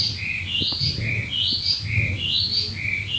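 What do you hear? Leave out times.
A songbird singing a repeated two-note phrase.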